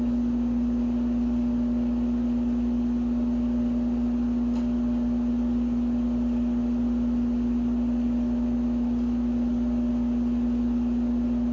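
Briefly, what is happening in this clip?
A steady, unchanging hum with one strong low tone and fainter higher tones above it, over a low rumble.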